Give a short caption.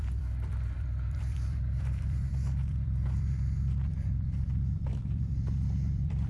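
Wrecker's engine idling steadily, a continuous low rumble, with faint footsteps on dirt.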